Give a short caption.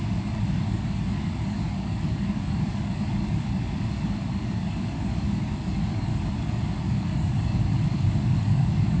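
Steady cabin noise inside a Boeing 777-300ER taxiing, its GE90 engines running at low taxi power as a deep, even rumble.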